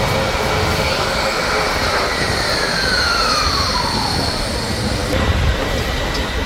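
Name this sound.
traffic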